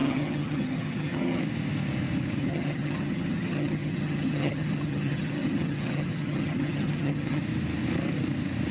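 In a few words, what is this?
motorcycle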